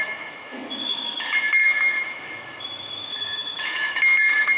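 Iron weight plates on a barbell clinking, with a high metallic squeal, in two bouts as the bar is curled up and lowered; a few sharp clinks stand out.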